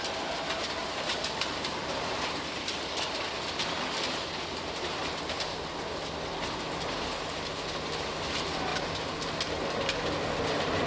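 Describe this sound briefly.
Railway track maintenance machine working the ballast: its engine runs under a dense, steady clatter and hiss of stones and grit.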